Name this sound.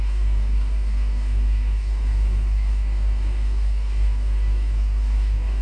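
hum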